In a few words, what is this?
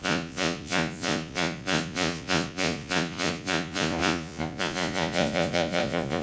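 puppet knocker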